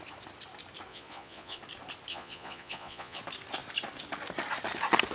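A miniature horse's hooves trotting on a paved road with a person's running footsteps, a quick patter of hoofbeats and steps that grows louder as they approach and is loudest near the end.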